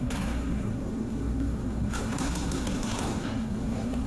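Computer keyboard keys clicking: a single keystroke, then a quick cluster of several about two seconds in and one more near the end, over a steady low hum.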